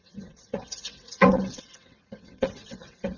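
Wooden spatula stirring sausage and garlic in a metal pot, knocking and scraping against it in irregular short clatters.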